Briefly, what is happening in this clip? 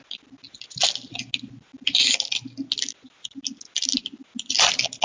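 Foil wrapper of a hockey card pack crinkling and tearing as it is opened by hand, in short bursts.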